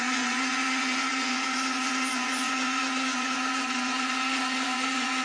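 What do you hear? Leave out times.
Electric mixer grinder with a steel jar running at a steady speed, blending chopped green mango with water and sugar into juice; one even motor whine.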